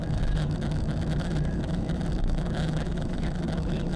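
Steady engine and road noise of a car driving, heard from inside the cabin, with a constant low hum.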